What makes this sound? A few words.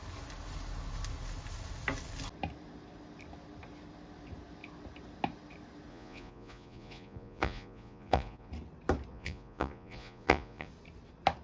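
food chopper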